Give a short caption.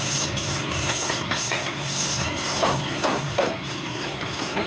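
Wood lathe running with a steady motor hum while the spinning wooden chair leg is worked: a rasping, scraping rub against the wood, full of short rapid clicks.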